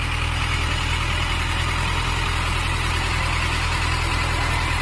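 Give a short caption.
Sonalika tractor's diesel engine running steadily while pulling a potato planter, getting louder as the tractor comes closer.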